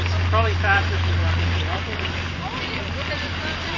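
Background voices of people talking and calling out, over a steady low hum that drops back about halfway through.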